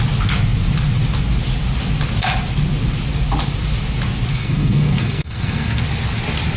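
Heavy rain with water leaking through the roof and dripping onto a wet concrete floor: a steady low rumble under scattered sharp drops, the clearest about two seconds in.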